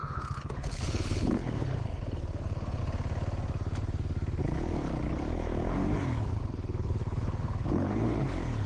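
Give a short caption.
Off-road motorcycle engine under way on a trail, its revs rising and falling again and again as the throttle is worked.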